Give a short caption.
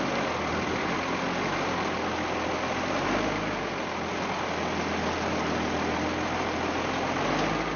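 REO 6x6 army truck's engine idling steadily, heard from beneath the chassis by the rear axle.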